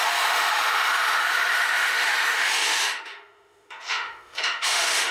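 Cordless impact wrench hammering bolts down, running continuously for about three seconds, then two or three short blips near the end. The bolts are being run down snug but not yet torqued.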